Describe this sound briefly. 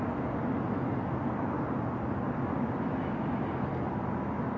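Double-stack intermodal container train's well cars rolling past, a steady rumble of steel wheels on rail with a faint steady high whine.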